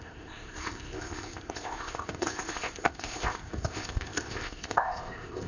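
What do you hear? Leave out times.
Raw chicken pieces being mixed by hand with lemon juice, flour and spices in a steel bowl: wet squelching with many sharp clicks.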